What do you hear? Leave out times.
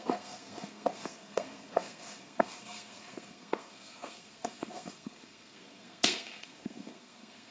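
Chalk writing on a board: an irregular scatter of sharp taps and short scratchy strokes as figures are written.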